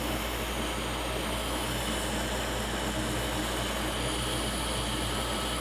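A small electric blower running steadily, giving an even hiss with a low hum underneath.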